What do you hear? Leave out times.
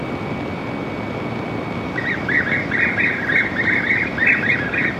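A group of European bee-eaters calling.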